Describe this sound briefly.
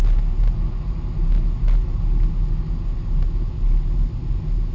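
Car driving on a country lane, heard inside the cabin: a steady low rumble of road and engine noise.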